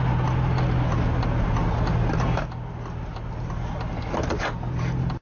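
Steady low road and engine hum inside a car driving on a highway. It drops in level about halfway through, with a few sharp clicks just before the drop and near the end. The sound then cuts off abruptly to silence.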